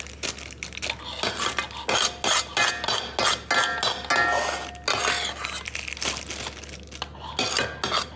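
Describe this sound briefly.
Metal spoon scraping and clinking against the inside of a stainless steel pot in irregular strokes, scooping out thick pastry cream, with short metallic rings on some strokes.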